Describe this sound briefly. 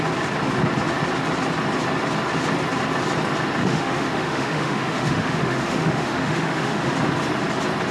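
Steady hum of lifting machinery running as the hull is lowered onto the keel.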